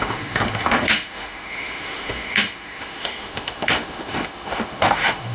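Metal parts of a Hatsan Gladius air rifle action being handled and fitted back together: about five sharp clicks and knocks, the loudest about one and two and a half seconds in, over faint handling rustle.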